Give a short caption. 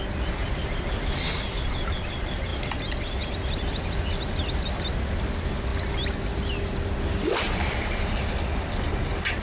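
Shoreline ambience: water lapping under a low rumble.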